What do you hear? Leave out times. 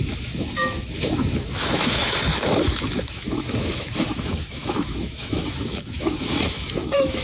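Hand milking a Jersey cow: milk squirting from the teat into a stainless steel bowl of foamy milk as a run of soft, repeated strokes.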